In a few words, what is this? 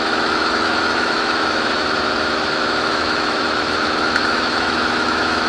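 airplane engine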